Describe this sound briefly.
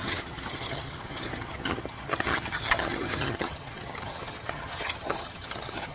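Irregular scraping and crunching on snowy ice from skates or steps, over a low rumble.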